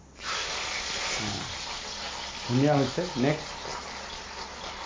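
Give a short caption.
Food tipped into hot oil in a wok.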